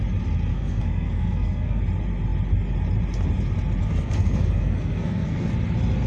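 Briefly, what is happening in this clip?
NefAZ city bus heard from inside the passenger cabin while driving.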